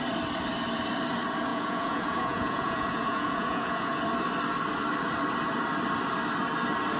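LNER A3 steam locomotive Flying Scotsman (60103) standing, giving off a steady, loud hiss of steam.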